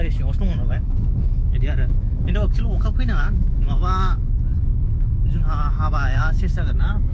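People talking over the steady low rumble of a moving car.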